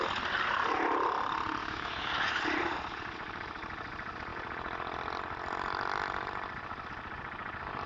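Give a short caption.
Vehicles passing at a distance.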